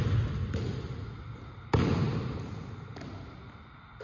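Basketball bouncing on a hardwood gym floor: several separate bounces, the loudest about two seconds in, each echoing in the large gym.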